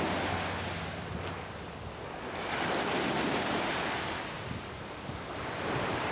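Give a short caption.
Small surf breaking and washing up a sandy beach.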